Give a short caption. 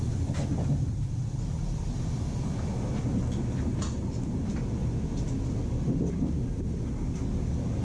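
Steady low rumble of an ETR 460 tilting train heard from inside the coach: wheels on rail and running gear as the train runs into a station platform, with a few brief knocks along the way.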